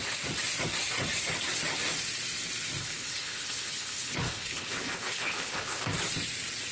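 Hanger steak frying in butter and garlic in a cast-iron skillet: a steady sizzling hiss with spitting crackles. A sharp knock about two-thirds of the way through and a smaller one shortly after.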